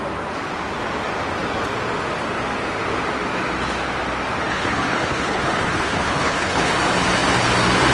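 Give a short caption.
Road traffic noise that builds steadily louder.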